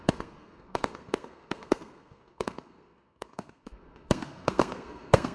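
Fireworks bursting: a series of separate sharp bangs at irregular intervals, each trailing off briefly. The bangs thin to a few small pops in the middle, then come back louder and closer together near the end.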